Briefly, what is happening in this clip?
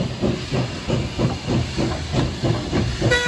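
Saddle-tank steam locomotive hissing steam.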